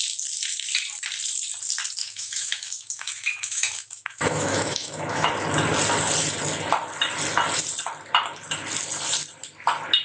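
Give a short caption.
Halved small onions sizzling in hot sesame oil in a stainless steel kadai.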